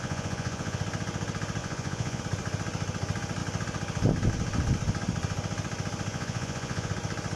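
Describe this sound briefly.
Motorized high-pressure sprayer pump running steadily.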